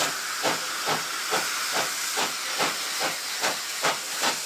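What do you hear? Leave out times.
NSWGR 59 class 2-8-2 steam locomotive 5917 pulling away with its train.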